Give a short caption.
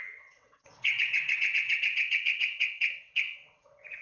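Yellow-vented bulbul (trucukan) calling.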